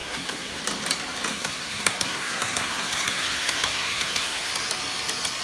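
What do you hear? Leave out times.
Model trains running on the layout's track.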